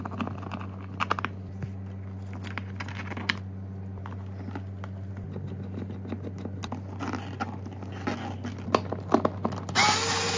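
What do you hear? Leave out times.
Tool work on a motorcycle: scattered light clicks and clinks of a screwdriver and small metal parts.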